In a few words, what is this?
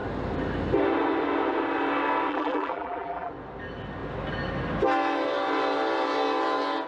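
train horn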